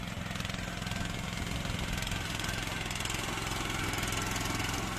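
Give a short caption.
Small engine of a walk-behind rice transplanter running steadily while it plants seedlings in a flooded paddy.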